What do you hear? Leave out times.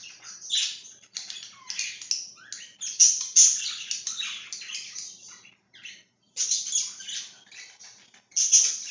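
Several budgerigars chirping and chattering in quick, overlapping runs of high calls, breaking off briefly a few times.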